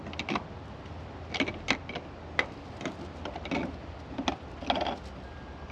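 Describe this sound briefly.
Irregular clicks and plastic rattles of a plastic pool wall fitting being handled and turned by hand.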